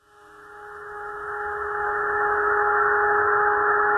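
A cappella vocal drone fading in from silence about a second in and swelling gradually: a steady held low tone with a higher one above it and a soft airy hiss.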